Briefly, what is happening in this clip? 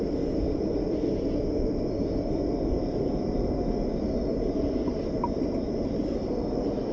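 Crickets trilling steadily over a low, steady rush of desert wind, with a few light clicks.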